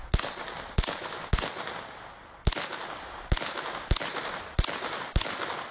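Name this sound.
gunshot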